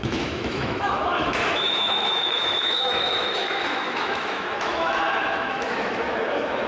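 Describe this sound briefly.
Futsal match in an echoing sports hall: the ball thuds off feet and floor against a constant murmur of voices.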